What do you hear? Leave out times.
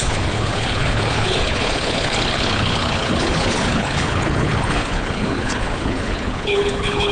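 Busy city street traffic: vehicle engines running and passing.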